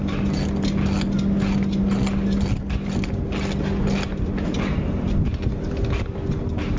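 Ratchet wrench clicking stroke after stroke, about two a second, as it turns the nut on a threaded-rod bearing puller, pressing the old strut bearing out of a sailboat's propeller-shaft strut. A steady low hum runs underneath.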